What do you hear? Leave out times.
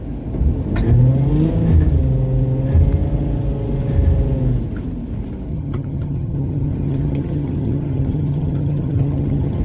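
A vehicle engine being driven.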